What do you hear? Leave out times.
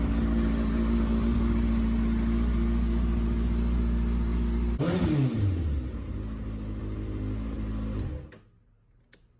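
2019 Kawasaki ZX-6R inline-four engine running at a steady speed after an oil change, warmed up before the oil level is checked.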